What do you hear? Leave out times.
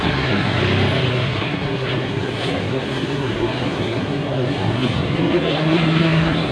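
A motor vehicle's engine running steadily under a constant rush of noise.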